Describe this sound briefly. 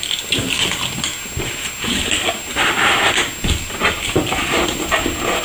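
Cardboard box being opened and handled.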